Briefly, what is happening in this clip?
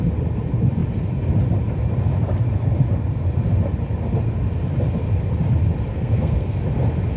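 Passenger train running steadily, heard from inside the coach at an open barred window: a continuous loud rumble of the wheels on the track.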